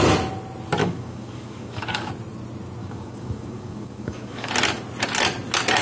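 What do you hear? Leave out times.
Plastic clicks, knocks and scraping from parts being handled inside an open Samsung colour laser printer, with a cloth rubbing over its inner panel.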